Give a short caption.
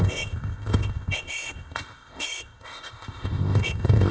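Motocross bike engine running with throttle blips.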